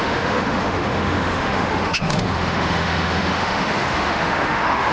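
Steady roadside traffic noise, with a short knock about two seconds in.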